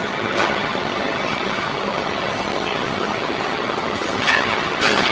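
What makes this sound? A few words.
baseball pitch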